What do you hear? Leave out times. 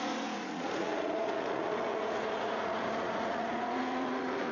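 Tecno PA 123/3 Formula One car's 3-litre 180° V12 engine at racing speed, rising and falling in pitch again and again as it revs up and drops back.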